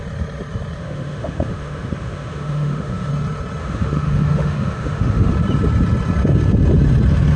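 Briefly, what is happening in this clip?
Diesel engine of a Kubota DC-70 tracked combine harvester running.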